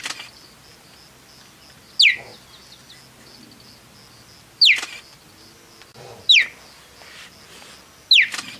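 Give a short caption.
Young cheetah chirruping, the bird-like cheep it uses to call for its mother.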